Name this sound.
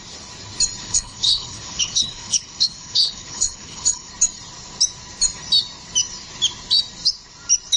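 sunbird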